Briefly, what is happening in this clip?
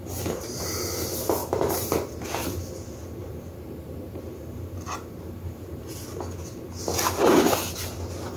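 Cardboard product box being handled and turned in the hands: faint scattered rubs and scrapes of fingers on cardboard.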